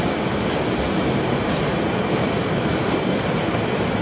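Steady, even background noise without any distinct events: the room and recording hiss heard in a pause between sentences.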